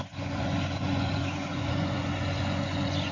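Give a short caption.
Sonalika DI-50 RX tractor's diesel engine running steadily while it tills a wet, muddy paddy field.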